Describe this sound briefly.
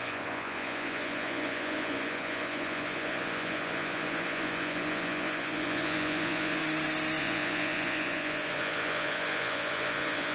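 A few clinks and knocks over a steady low hum as soup is ladled into a glass blender jar.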